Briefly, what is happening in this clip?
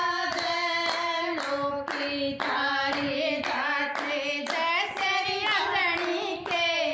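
Group of women singing a devotional bhajan in unison, keeping time with a steady rhythm of hand claps.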